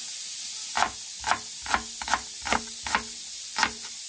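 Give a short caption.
Chef's knife chopping leeks on a wooden cutting board: sharp knocks of the blade hitting the board at an irregular pace.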